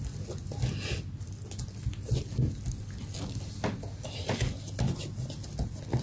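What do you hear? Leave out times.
Homemade PVA-glue and borax slime being squeezed, kneaded and stretched by hand, giving faint, irregular sticky clicks and pops.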